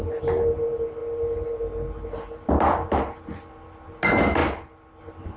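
Knocking and clanking from hands working at the base of a cast-iron radiator: a pair of sharp knocks about two and a half seconds in, then a louder pair with a ringing metallic clank about a second and a half later, over a faint steady hum.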